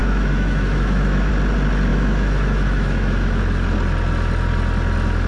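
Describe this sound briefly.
Branson 4720C compact tractor's diesel engine running steadily while it works its front loader.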